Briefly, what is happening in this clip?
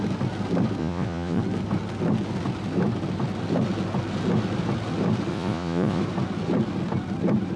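Heavy rain pattering on a vehicle's windshield and body over the steady hum of the vehicle.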